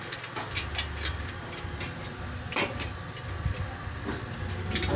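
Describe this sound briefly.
Scattered light metallic clicks and taps from hand work on a steel battery rack being bolted together.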